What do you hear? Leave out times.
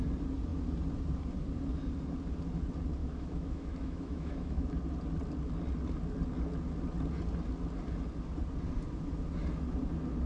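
Car on the move: a steady low rumble of engine and road noise.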